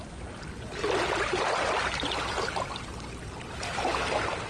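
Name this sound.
water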